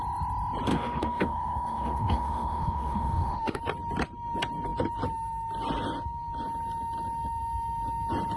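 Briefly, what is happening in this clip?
A steady high-pitched whine holds throughout.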